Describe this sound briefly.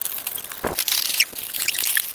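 Handling noises from working with razor wire and fence hardware: rustling and scattered light clicks and scrapes.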